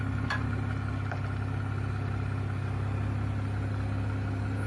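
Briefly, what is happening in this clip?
Jeep Wrangler engine running low and steady while crawling slowly over rocks.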